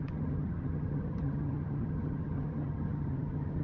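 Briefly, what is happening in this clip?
Cabin sound of a Boeing 737 MAX 8 on landing: a steady jet-engine hum with a whine.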